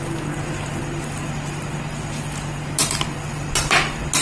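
A metal ladle stirring cooked rice and dal in an aluminium pressure cooker. It is soft at first, then knocks sharply against the pot about six times in the last second and a half. A steady low hum runs underneath.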